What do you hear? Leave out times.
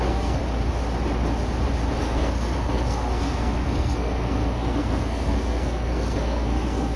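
Inside a Sobu Line commuter train running at speed: a steady, loud low rumble of wheels on the rails with a faint steady hum.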